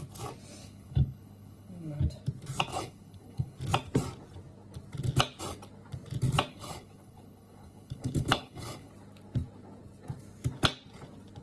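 Kitchen knife slicing sweet potato on a wooden chopping board: irregular sharp knocks of the blade striking the board, about one or two a second.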